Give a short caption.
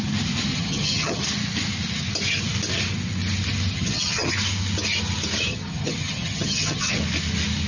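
Metal spatula stirring and scraping red amaranth greens frying in a steel wok: a steady sizzle with irregular clinks and scrapes of the spatula against the pan, over a steady low hum.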